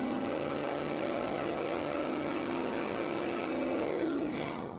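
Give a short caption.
Bosch electric pressure washer running under load as it jets water over an air conditioner's outdoor unit, a steady motor hum with water spray.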